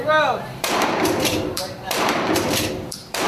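Gunshots at an indoor firing range: three loud sharp reports about a second and a quarter apart, with fainter shots in between, echoing off the range walls.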